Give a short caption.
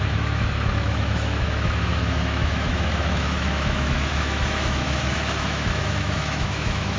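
John Deere 5045D tractor's three-cylinder diesel engine running steadily under load, pulling a rotavator that churns through flooded paddy mud.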